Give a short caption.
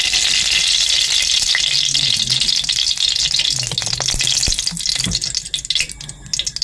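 Cooking oil sizzling in a hot aluminium wok.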